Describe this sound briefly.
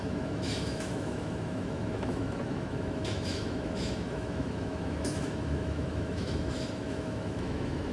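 Cabin noise inside a moving bus.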